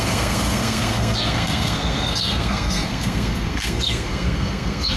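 Small birds chirping outdoors, short high calls every second or so, over a steady low rumble, with one sharp click just under four seconds in.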